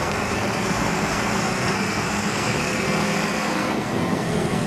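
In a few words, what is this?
bus engine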